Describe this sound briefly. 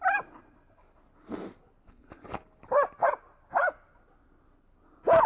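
West Siberian laikas barking at a bear lying on the ground, in short bouts of several barks.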